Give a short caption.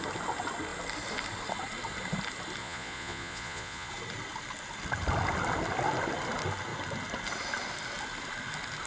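Underwater recording of a scuba diver breathing through a regulator.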